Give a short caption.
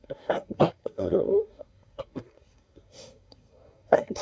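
A person sneezing several times in quick succession, soft short sneezes with quieter breaths between, set off by household dust.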